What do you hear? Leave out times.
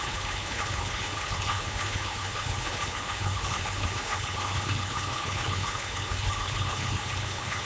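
Warmed-up 454 big-block Chevy V8 (LS5) idling steadily.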